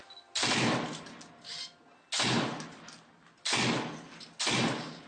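Single shots from a Kalashnikov-type assault rifle: four loud cracks fired irregularly about a second to a second and a half apart, each followed by a long echo.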